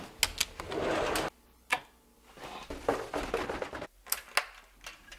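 A door latch clicks and the door swings open, then footsteps go down wooden stairs as a series of irregular knocks and thuds.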